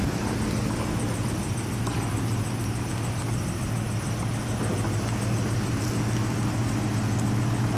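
Pickup trucks driving slowly past at close range, their engines running with a steady low hum under tyre and road noise.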